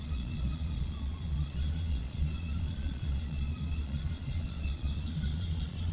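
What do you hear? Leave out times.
Fricke S-160 spinning wheel being treadled while spinning yarn: a faint whir from the turning drive wheel and flyer.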